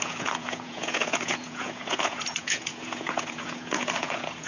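Doberman chewing up a basketball: irregular crackling and clicking of teeth working the rubber, loudest about two to two and a half seconds in.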